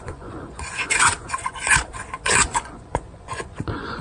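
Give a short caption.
Wooden pencil turned in a small handheld plastic sharpener: a run of short, gritty, crunching shaving strokes as the blade cuts the wood.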